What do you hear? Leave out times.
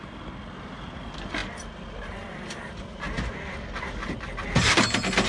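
Vehicle engines running with highway traffic noise: a steady low engine hum.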